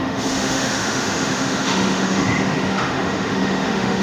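New York City subway train approaching in the station: a steady rumble and hiss that grows gradually louder, with a hum coming in about halfway through.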